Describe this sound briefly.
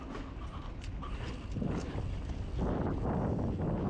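Mountain bike riding fast down a dirt downhill trail: wind buffeting the camera microphone and tyres rumbling over the ground, with frequent sharp clicks and rattles from the bike over bumps.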